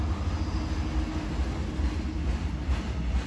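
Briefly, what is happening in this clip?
Colas Rail Freight class 70 diesel locomotive approaching and running past, its low engine drone growing steadily louder.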